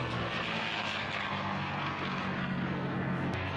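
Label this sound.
propeller aircraft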